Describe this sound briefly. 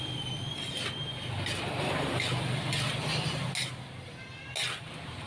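Metal spatula stirring and scraping fried rice in an aluminium wok, with sharp clanks of metal on the pan.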